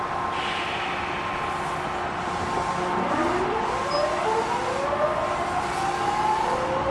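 Odakyu 1000 series train pulling away from a stop, heard from inside the car. About three seconds in, the VVVF inverter starts a whine of several tones rising together as the train accelerates, over a steady electrical hum.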